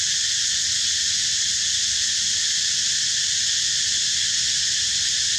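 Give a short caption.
Loud, steady, high-pitched drone of a forest insect chorus, unbroken throughout.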